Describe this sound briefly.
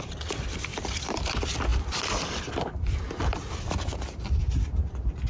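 Paper and card being handled: a documentation envelope slid out of a cardboard box tray and a printed booklet opened, giving rustles and sharp taps.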